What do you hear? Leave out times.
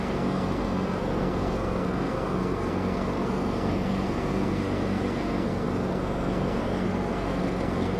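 Engine of a TroyBilt riding lawn mower running steadily as the mower drives across the lawn, an even, unbroken hum.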